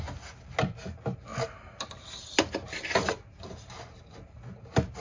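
Thick rubber-jacketed 6-gauge power cable being pushed and fed by hand through a cabinet opening, rubbing and scraping along the edges, with a string of irregular knocks and taps as it catches and shifts.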